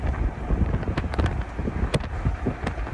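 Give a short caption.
Heavy wind buffeting the microphone of a phone filming from a moving car, a dense low rumble with scattered crackles.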